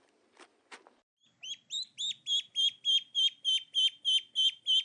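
A duckling peeping repeatedly: loud, high, down-slurred peeps at about three to four a second, starting near the middle. Before that come a few soft crunches of a cow cropping grass.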